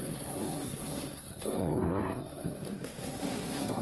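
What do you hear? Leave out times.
Rushing wind buffeting a phone microphone as a skier runs down a groomed piste, mixed with the hiss of skis on snow.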